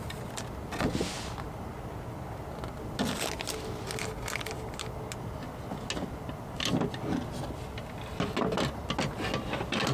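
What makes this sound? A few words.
plastic packaging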